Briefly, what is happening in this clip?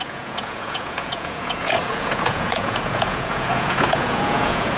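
Inside the cab of a 2014 Chevy Silverado V8 pulling away at low speed.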